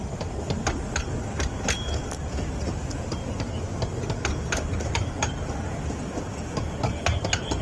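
15-inch gauge miniature-railway coaches rolling past, their wheels clicking irregularly over rail joints above a low rumble.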